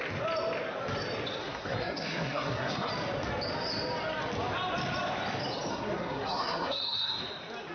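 Basketball being dribbled on a hardwood gym floor during play, with short high sneaker squeaks and the chatter and shouts of players and spectators echoing in the gym; the longest squeak comes about six and a half seconds in.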